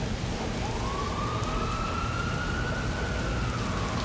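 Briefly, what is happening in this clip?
Ambulance siren wailing in slow sweeps that rise and fall, over steady rain.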